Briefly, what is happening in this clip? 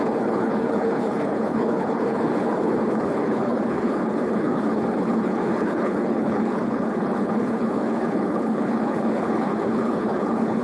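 A DB class 103 electric locomotive runs past, giving a steady running noise with humming tones.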